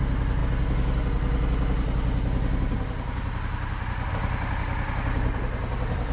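Honda Africa Twin DCT's parallel-twin engine idling steadily, a little quieter from about two and a half seconds in.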